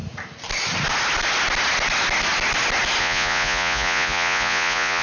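Audience applauding, a dense steady clapping that starts abruptly about a second in.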